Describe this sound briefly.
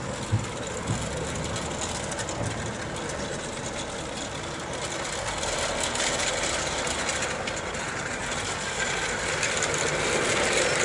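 Gearhead electric motor and bevel-gear drive of a 16mm-scale garden-railway model locomotive running.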